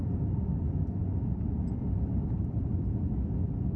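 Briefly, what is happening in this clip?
Jet airliner cabin noise after takeoff: a steady, deep rush of engine and airflow noise heard inside the passenger cabin, unchanging throughout.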